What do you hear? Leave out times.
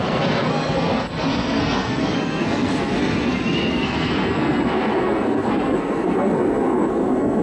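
Jet engines of an Air France Airbus A320 airliner making a low pass.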